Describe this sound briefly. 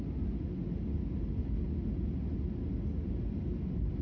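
Inside the cabin of a Boeing 737-800 on its takeoff roll: the CFM56-7B engines at takeoff thrust and the wheels on the runway make a steady low rumble, with a faint steady engine tone above it.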